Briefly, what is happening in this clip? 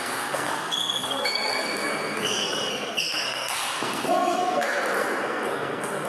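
Table tennis balls ticking off bats and tables in quick rallies, each hit a short, ringing pitched click, in a reverberant hall with voices now and then.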